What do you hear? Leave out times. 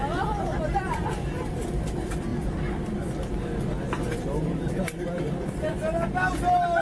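Heavy, steady low rumble inside an Airbus A320 cabin as the airliner rolls on the wet ground after landing.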